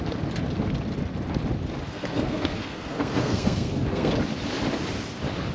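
Strong wind buffeting the microphone over the rush of rough sea against a sailing yacht's hull. A louder rush of water swells up about halfway through.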